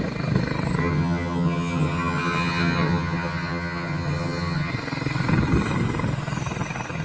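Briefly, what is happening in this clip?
Airbus H145 helicopter running on the landing pad, its main rotor turning and its twin turbines running.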